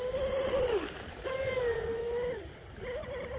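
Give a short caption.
Electric RC boat's brushless motor, an SSS 2960 3000 kV, whining at high speed. It comes in several runs with short gaps between them, and the pitch wavers and dips as the throttle is worked. Water hiss and spray from the hull sound under it.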